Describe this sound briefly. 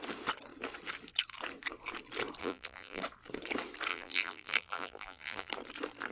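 A person chewing and biting grilled abalone close to an ASMR microphone: a dense run of small wet clicks and mouth sounds, with a few short pauses.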